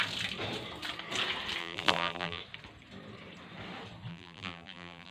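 Water splashing and pouring onto the wet concrete floor of a pig pen as a pig is washed, loud for about three seconds and then falling to a quieter patter with a few knocks.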